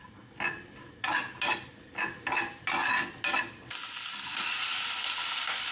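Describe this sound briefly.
Food stir-frying in a frying pan.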